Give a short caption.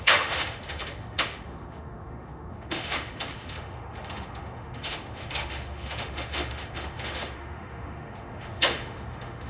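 Irregular sharp clicks and knocks from hand work at an aluminium ladder, over a steady low rumble.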